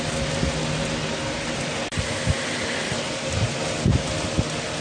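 Salmon fillets sizzling skin-down over open flame on a grill, a steady crackling hiss as the fire cooks the skin. A short low knock about four seconds in.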